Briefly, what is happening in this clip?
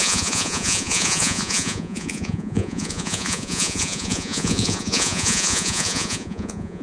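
Thin white wrapping sheets crinkling, rustling and tearing as they are crumpled and peeled off by hand, in uneven stop-start handfuls, with a few light clicks along the way.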